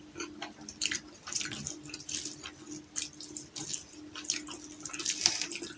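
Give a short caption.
Close-miked eating by hand: many short wet, sticky clicks and smacks as fingers work rice and dal and the mouth chews, over a faint steady hum.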